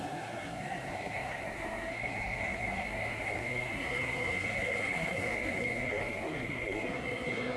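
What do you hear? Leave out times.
MTR Tuen Mun Line IKK-train (SP1900 EMU) running past along the platform: a rumble of wheels and body with its traction motors whining.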